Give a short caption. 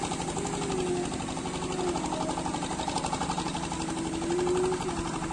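Small boat engine running with a rapid, steady chugging, its tone wavering slightly up and down.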